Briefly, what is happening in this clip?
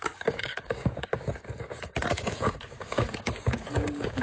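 Cardboard cosmetic boxes being handled and slid into a drawer: repeated scraping, tapping and rustling of cardboard against cardboard and the drawer.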